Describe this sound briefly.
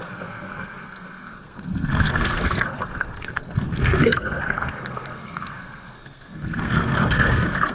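Scuba diver breathing through a regulator underwater.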